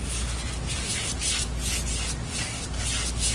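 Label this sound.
brush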